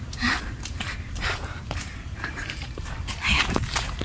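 A hiker's heavy breathing while climbing stone steps, about one breath a second, over a low rumble on the phone's microphone.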